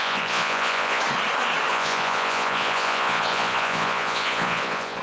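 Conference audience applauding, a steady patter of many hands clapping that dies away near the end.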